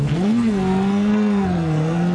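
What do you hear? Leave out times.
Fiat 850 Spyder's small rear-mounted four-cylinder engine working hard on an autocross run, heard from the open cockpit with wind noise on the microphone. The engine note holds steady.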